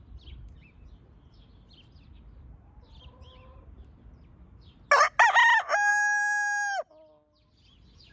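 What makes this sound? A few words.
rooster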